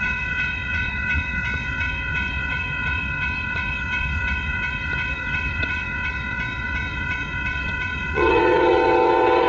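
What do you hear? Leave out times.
Amtrak Texas Eagle's diesel locomotive sounding its horn in five chords, long, short, long, short, long, a playful horn show at the grade crossing.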